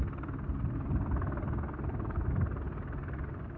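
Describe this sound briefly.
Helicopter flying overhead, its rotor and engine running steadily.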